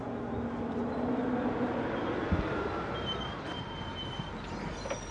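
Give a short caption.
Limousine pulling up: engine and tyre noise.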